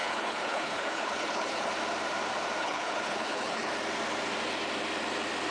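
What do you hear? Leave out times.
Van's RV-9 light aircraft in flight, heard from inside the cockpit: the steady drone of its piston engine and propeller, mixed with rushing air, unchanging throughout.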